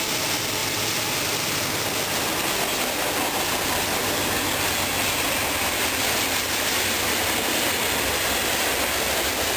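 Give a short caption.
Freight train rolling past at close range: a steady, loud rumble and clatter of wheels on the rails as tank cars and covered hoppers go by.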